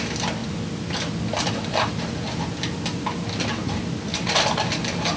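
Heavy-duty aluminium foil crinkling and scraping in short, scattered bursts as its edge is pressed and tucked into the slot of a tinfoil phonograph's mandrel with a flat tool.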